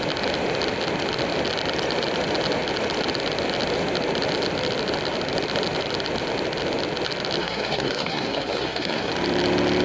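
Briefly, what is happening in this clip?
Motorcycle riding at road speed, likely the rider's Buell 1125R V-twin: steady wind rush over the bike-mounted camera with the engine running underneath.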